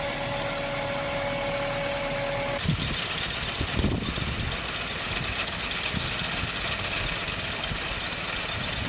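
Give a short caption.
Farm machinery engines running steadily.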